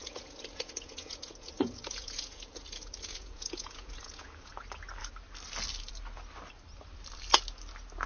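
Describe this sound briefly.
Water sounds.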